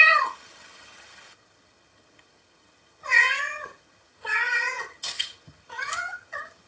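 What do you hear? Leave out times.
Siamese kitten meowing, high-pitched.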